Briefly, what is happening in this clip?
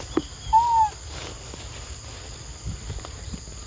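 Three short, arched coo calls from a young macaque.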